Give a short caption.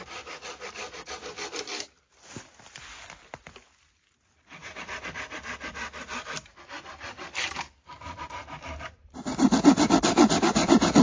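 Small hand saw cutting through a dead hemlock branch in quick, even back-and-forth strokes, stopping and starting a few times.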